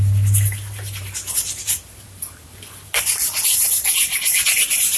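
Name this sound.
antler burnisher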